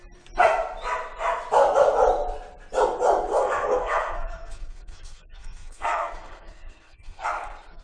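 Dogs at an animal shelter barking in four spells, the barks running together.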